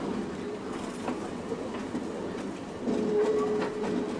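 Steam excursion train rolling over jointed track, its wheels clicking over the rail joints against a steady rumble. About three seconds in, a steady whistle tone starts up and holds, the steam whistle sounded on passing a whistle post.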